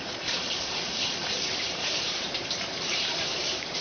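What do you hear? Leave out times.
Ragdoll cat eating dry kibble.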